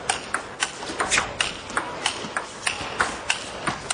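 Table tennis rally: the celluloid ball clicking sharply off the bats and the table in quick alternation, about four clicks a second.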